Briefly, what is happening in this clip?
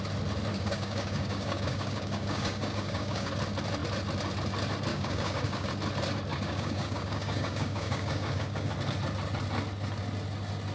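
Motor-driven meat grinder running steadily with a low hum while grinding soap, its auger pushing the soap out through the cutting plate.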